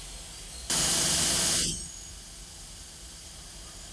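Steady low hum, broken about a second in by a loud hiss lasting about a second that starts and cuts off sharply.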